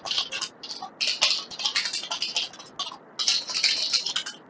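Typing on a computer keyboard: a quick, uneven run of key clicks with short pauses about a second in and about three seconds in.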